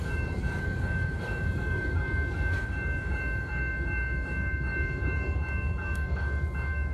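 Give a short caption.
Freight cars of a CN train, tank cars and covered hoppers, rolling past with a steady low rumble of wheels on rail and steady high ringing tones over it. In the latter part a railroad crossing bell dings rapidly and evenly.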